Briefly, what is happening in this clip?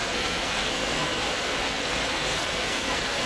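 Busy street noise of vehicle engines and a crowd, a dense steady din.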